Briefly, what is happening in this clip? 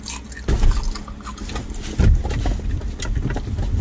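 A raw garlic clove being chewed and crunched, with small wet clicks from the mouth.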